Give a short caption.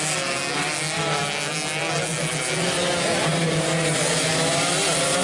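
A pack of standard two-stroke underbone racing motorcycles, several engines at once, revving hard through a corner, their pitches rising and falling and crossing as riders change throttle and gears. A steady low hum sits underneath.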